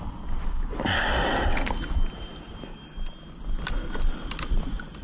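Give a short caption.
Fishing rods and a spinning reel being handled among bankside weeds.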